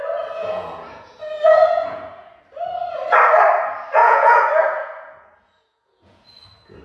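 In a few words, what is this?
dog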